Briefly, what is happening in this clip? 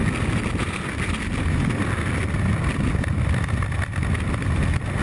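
Freefall wind rushing over the camera's microphone, a steady, loud rumbling buffet that goes on without a break.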